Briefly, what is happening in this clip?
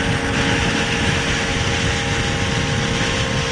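Several sport motorcycles cruising together at steady highway speed, their engines holding long, slowly drifting tones at different pitches. Low wind buffeting on the microphone runs under them.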